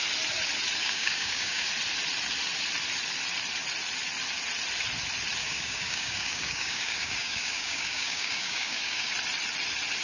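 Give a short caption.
Floor fountain: many small vertical water jets spraying up from nozzles in a stone-tiled floor and splashing back down, a steady hiss.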